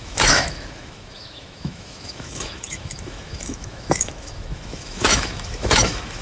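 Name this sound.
hammering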